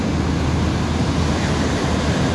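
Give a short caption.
Large ocean waves breaking, a steady rushing noise, with wind on the microphone.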